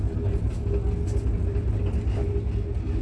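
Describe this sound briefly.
Diesel narrow-gauge train running, heard from inside a wooden carriage.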